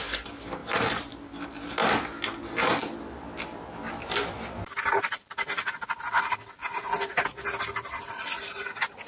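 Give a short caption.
Hands rubbing, sliding and pressing thin wood veneer sheets and wooden pieces over a wooden table top, in short irregular scratchy strokes.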